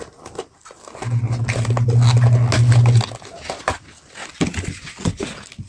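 White paperboard cake box being pulled open by hand: rustles and sharp clicks of card as the flaps fold back. In the middle, a low steady hum runs for about two seconds and is the loudest sound.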